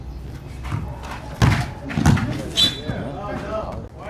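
Basketball game play with two sharp thuds about a second and a half and two seconds in, followed by players' voices calling out.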